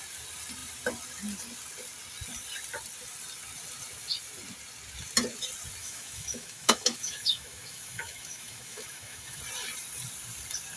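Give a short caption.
Vegetables and pork sizzling faintly in a metal wok, a steady high hiss. A metal spoon stirs and knocks against the pan now and then, giving sharp clicks and scrapes.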